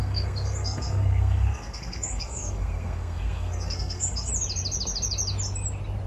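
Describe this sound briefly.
Small songbirds singing in short, repeated high chirping phrases over a low rumble.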